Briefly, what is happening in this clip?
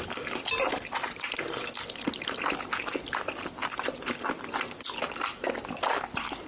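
Close-miked eating of malatang soup: wet chewing and mouth clicks throughout.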